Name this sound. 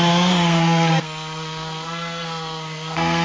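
chainsaw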